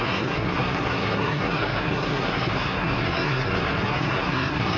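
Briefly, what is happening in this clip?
Tractor engine running steadily, driving the hydraulics of a tractor-mounted knuckle-boom crane as its grabber is moved over the bales.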